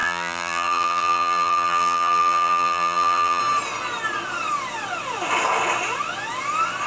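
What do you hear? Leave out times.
CNC wire bender's motor whining through its automatic bend cycles on 5/32 piano wire.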